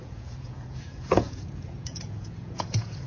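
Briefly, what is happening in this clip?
Kayak drifting on calm water, with a steady low wash of water and air and a handful of sharp knocks and clinks against the hull.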